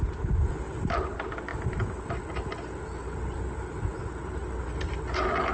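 A few soft taps and a short rustle a little after five seconds as a cat paws at the rail and corner pocket of a small tabletop pool table, over a constant low rumble.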